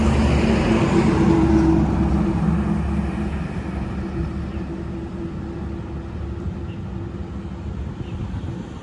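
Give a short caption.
A motor vehicle passing close by on a highway.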